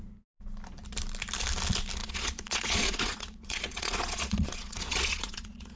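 Foil wrapper of a Panini Chronicles trading-card pack being torn open and crinkled in the hands, as an irregular run of crackling rustles that is loudest about three seconds in.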